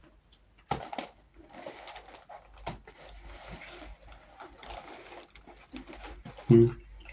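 Close chewing and mouth noises of someone eating toffee candy, soft and irregular with small clicks. Just before the end comes a short low hum-like sound, the loudest moment.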